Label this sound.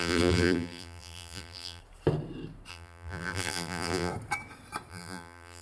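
rubbing on wood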